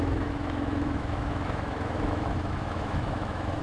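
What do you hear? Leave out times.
Motorcycle engine running while riding, under a heavy low rumble.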